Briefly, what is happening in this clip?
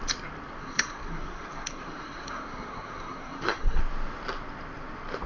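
Close-up eating of jajangmyeon noodles: chewing and wet mouth sounds with scattered small clicks.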